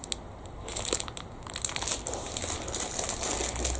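Packaging crinkling and rustling as individually wrapped snack rolls are handled. A few light clicks come first, then irregular crackling from about a second in.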